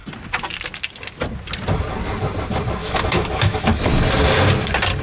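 Keys jangling, then an old converted van's engine starts up about one and a half seconds in and runs, settling into a steady idle near the end.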